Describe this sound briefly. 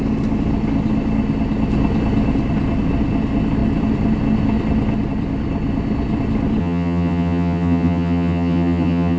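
MAN NG 313 articulated city bus under way, heard from inside: its diesel engine drones steadily under continuous road and running noise.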